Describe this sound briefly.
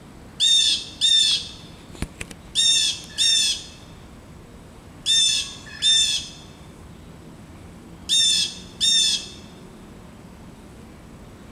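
Blue jays giving harsh, repeated jeer calls, mobbing a perched osprey.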